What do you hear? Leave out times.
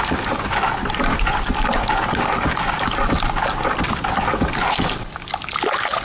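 Sulfur and caustic soda solution sloshing and swirling as it is stirred round a plastic tub with a wooden stick to dissolve the sulfur, with many small splashes and knocks.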